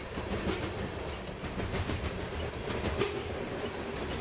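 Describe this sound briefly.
Loaded coal hopper cars of a long freight train rolling past, their steel wheels rumbling steadily and clicking over the rail joints.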